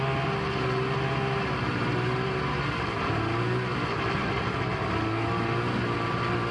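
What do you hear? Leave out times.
Snowmobile engine running under way, its pitch dipping and rising again a couple of times as the engine speed changes.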